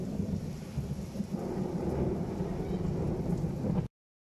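A long, low rumble of thunder over heavy rain, growing louder, then cut off suddenly near the end.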